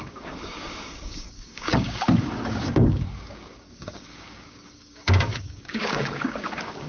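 Paddle strokes in the water beside a small boat, several separate splashing strokes a second or more apart.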